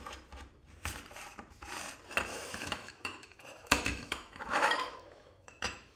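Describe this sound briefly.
Aluminium trekking-pole tubes handled on a wooden workbench: a run of knocks and metallic clinks, some ringing briefly, with short scraping stretches between them.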